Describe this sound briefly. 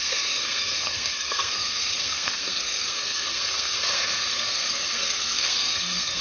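Seasoned chicken pieces frying in hot cooking oil in a pot, a steady sizzle as more pieces are dropped in to brown.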